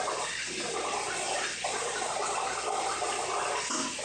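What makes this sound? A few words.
water tap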